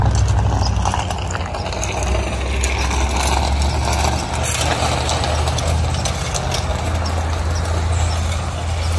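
Outdoor movement along a wet, slushy street: a steady low rumble and hiss with scattered light clicks and knocks.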